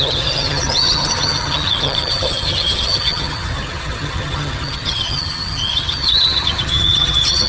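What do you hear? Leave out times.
Birds chirping and twittering in quick, overlapping runs of high notes, over a steady low rumble.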